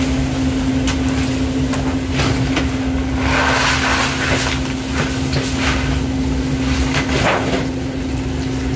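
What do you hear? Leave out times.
Krupuk mawar (rose crackers) frying in hot oil in a large steel wok, a steady sizzle, with a metal scoop knocking and scraping against the wok now and then. A steady hum runs underneath.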